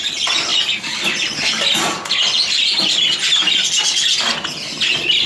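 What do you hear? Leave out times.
A flock of budgerigars chattering without a break, a dense mix of quick chirps, warbles and squawks.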